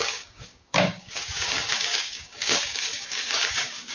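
Taped bubble-wrap packaging being cut open with scissors and pulled apart: bursts of plastic crinkling and rustling, the loudest starting sharply about a second in.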